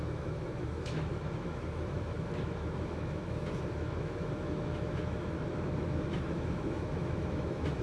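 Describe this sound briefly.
Adtranz GT6M low-floor tram running, heard muffled.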